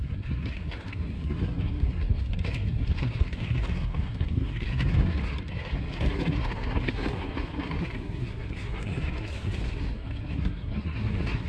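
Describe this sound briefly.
Mountain bike rolling fast down a rough dirt singletrack: tyre rumble and jolts of the bike over the ground, mixed with wind buffeting a GoPro action camera's microphone.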